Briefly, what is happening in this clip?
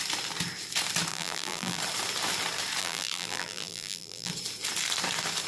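Reformed gym chalk blocks crushed and crumbled by hand in loose chalk powder: dense crunching and crackling as handfuls are squeezed, with brief pauses between squeezes.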